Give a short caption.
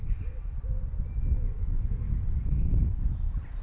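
Wind rumbling on the microphone, loud and gusty.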